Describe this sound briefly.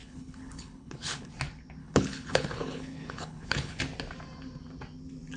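A metal utensil clicking and scraping against a plastic food tub while scooping food.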